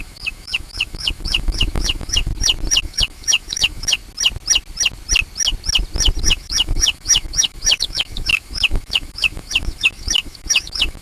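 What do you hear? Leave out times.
Booted eagles calling at the nest.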